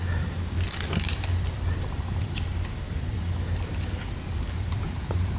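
Needle-nose pliers working a short piece of thin wire, bending it into a hook: a few faint metal clicks, with a small cluster about a half to one seconds in, over a low steady hum.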